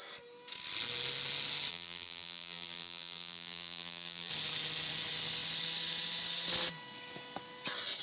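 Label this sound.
vacuum cleaner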